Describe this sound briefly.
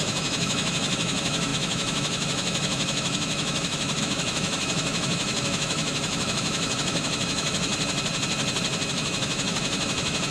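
Bell 47 helicopter in flight, heard from on board: its piston engine and rotor run steadily as a loud, even noise with a few high, steady whining tones over it.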